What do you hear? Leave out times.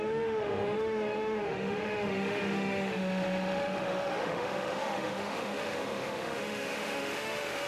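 Two-wheel-drive pulling truck's engine at full throttle under load, pulling the sled. It is held at high revs with a slightly wavering pitch.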